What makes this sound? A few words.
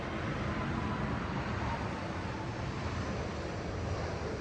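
traffic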